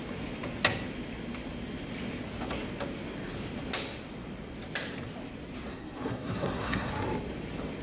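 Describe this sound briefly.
Sharp plastic clicks and clacks from a Bruder Scania toy livestock truck's hinged tailgate ramp and gates being opened, folded out and shut by hand.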